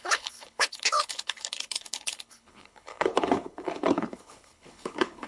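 Oil-coated wooden utensils clicking against one another and the plastic storage box as they are shifted by hand, a quick run of light clicks. About three seconds in, denser handling noise with more clicks as the clear plastic lid is fitted and pressed onto the box.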